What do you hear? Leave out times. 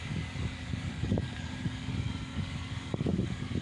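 Ford Explorer's V6 engine running with an uneven low rumble as the truck crawls along a dirt trail.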